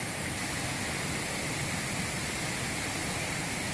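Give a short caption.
Steady rush of whitewater from a rocky stream's rapids.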